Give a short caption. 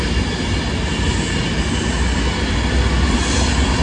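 Avanti West Coast Class 390 Pendolino electric train running past. Its wheels on the rails make a steady, continuous rumble.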